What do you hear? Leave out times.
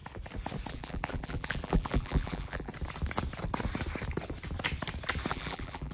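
A dog's mouth noises right at the microphone: a rapid, irregular run of wet licking smacks and clicks as it licks a person's face.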